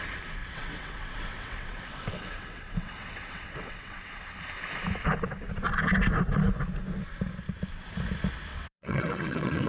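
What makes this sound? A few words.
scuba bubbles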